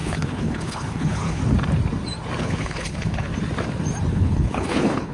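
Wind noise on the microphone, with a sailboat's mainsail cloth rustling and flapping as it is hauled up the mast by hand on the halyard. The sound swells a few times as the sail shakes.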